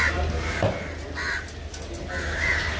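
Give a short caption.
Crows cawing again and again.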